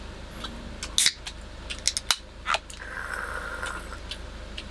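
A FiLite beer can being handled and its ring-pull opened: several sharp clicks and a short hiss, over a steady low hum.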